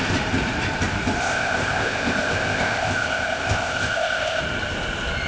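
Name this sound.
train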